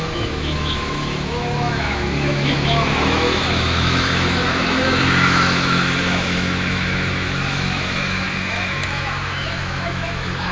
Dacheng Rd., 蘇澳鎮存仁里 - Small village
In the square, in front of the temple, Hot weather, Traffic Sound, Birdsong sound, Small village, Garbage Truck
Yilan County, Taiwan, 28 July 2014